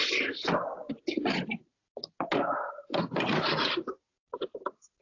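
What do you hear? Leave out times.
A cardboard shipping box being handled and short PVC pipe pieces knocked and pushed into holes in it: a string of irregular thunks, knocks and cardboard scrapes, broken up by dead-silent gaps.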